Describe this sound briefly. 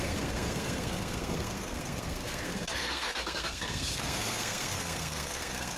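Radio-controlled model excavator's electric motors whining, the pitch rising and falling as the boom and bucket move, in two spells.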